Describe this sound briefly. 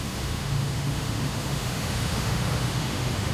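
Road traffic driving through a flooded underpass: engines running and tyres hissing through standing water, with short horn toots now and then.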